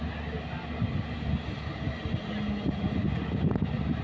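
Diesel engine of a JCB hydraulic excavator running as it loads soil into a dump truck, a steady low rumble, with the waiting trucks' engines running too. A few knocks and thuds come in near the end.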